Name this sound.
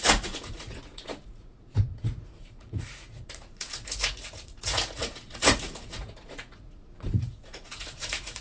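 card pack wrapper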